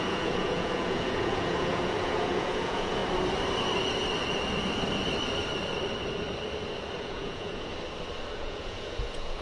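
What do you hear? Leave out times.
A South Western Railway Class 450 Desiro electric multiple unit pulls out of the platform with the whine of its traction motors, which shift in pitch as it moves off.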